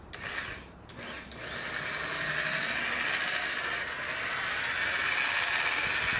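Handheld electric car buffer running with its pad on the painted hood, spreading carnauba wax. Two short bursts about half a second in, then the motor runs steadily from about one and a half seconds in, growing louder and holding before stopping abruptly near the end.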